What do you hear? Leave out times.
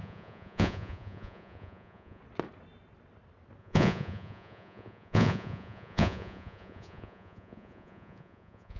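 Daytime fireworks shells bursting overhead in coloured smoke.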